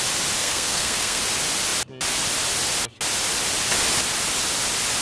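Loud, steady static hiss filling the whole sound track, cutting out briefly twice, about one and a half and two and a half seconds in.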